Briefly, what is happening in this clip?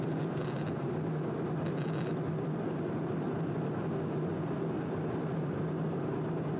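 Airliner cabin noise in cruise: the steady rush of the jet engines and airflow with a low, even hum.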